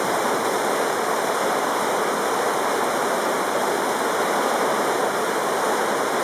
Water processing plant tower at Paljassaare
On top of the water processing plant tower, Paljassaare peninsula.
Tallinn, Estonia